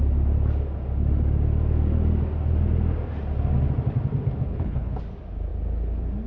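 Land Rover Discovery TD5's five-cylinder turbodiesel engine working hard under load in deep mud, its revs rising and falling in waves, then easing off near the end.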